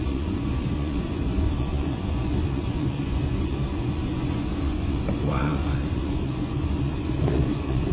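Steady low rumble and hum inside the OceanGate Titan submersible's cabin while it moves near the wreck, with two brief knocks, one about four and a half seconds in and one near the end.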